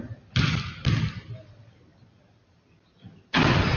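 Basketball bounced on a hardwood gym floor, three thuds about half a second apart, as the shooter dribbles before a free throw. After a pause, near the end, there is a louder thud that rings on in the hall.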